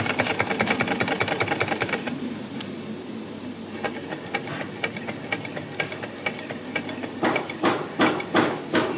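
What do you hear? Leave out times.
A 1922 James Carter hot air (Stirling-type) engine running at speed, its crank and connecting rods making a rapid, even ticking clatter.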